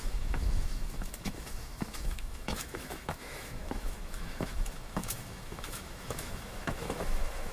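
Footsteps on rock, sharp irregular steps about one every half second to second, over a low steady rumble.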